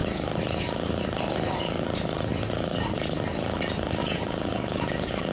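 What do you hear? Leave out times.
Tabby kitten purring steadily and continuously while being stroked on its belly.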